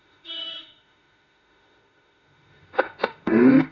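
TG113 Bluetooth speaker giving a short steady power-on beep about half a second in, then playing its audio in broken snatches that start and cut off abruptly near the end. The audio stutters with both drivers connected, which the repairer suspects is the amplifier IC unable to drive the load of both speakers.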